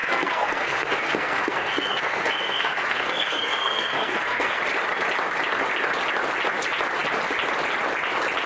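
Crowd applauding steadily in recognition of Vietnam War veterans, with a few high whistles about one and a half to three and a half seconds in.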